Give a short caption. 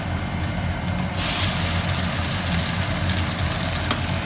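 Food sizzling in a frying pan over a steady low hum.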